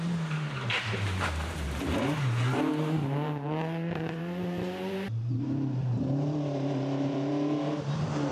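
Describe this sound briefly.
Opel Kadett GSi rally car's four-cylinder engine being driven hard, its note climbing with the revs and falling sharply at each gear change.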